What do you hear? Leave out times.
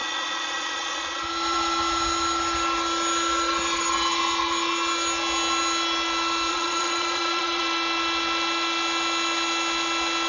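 Fabric rustling.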